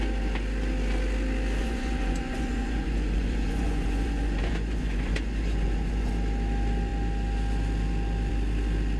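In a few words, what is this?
construction machinery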